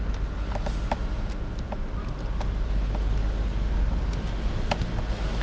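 Steady low rumble of background noise, with a few light, sharp clicks of a hand screwdriver working a screw on the scooter's plastic windscreen and front panel.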